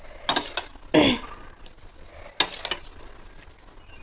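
Eating-table sounds: a metal spoon scraping and tapping on a plate as raita is spooned onto biryani, with rice being mixed by hand, in a few short bursts. The loudest, about a second in, has a short falling squeak.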